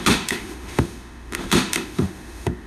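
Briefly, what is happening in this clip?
APLUS HW3/16 hand-squeezed framer point driver firing framer points into wood, each shot a sharp snapping double click.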